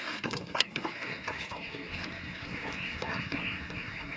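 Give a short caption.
A baitcasting reel cast and retrieve.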